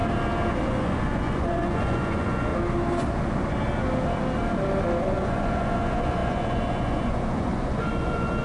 Daejeon, South Korea - Endless tune heard from the 14th floor
Man in a public park playing endlessly the same tune with his sax. Recorded from the 14th floor of Interciti Hotel, Daejeon, South Korea
Recorded with Zoom H2N.